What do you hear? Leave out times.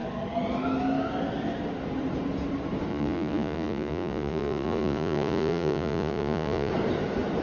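Keio Line electric commuter train pulling away from the platform and gathering speed.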